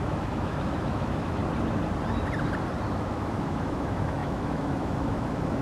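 A steady, noisy background rumble dominates. A few faint, brief chirps from an eastern rosella come through it about two and a half seconds in.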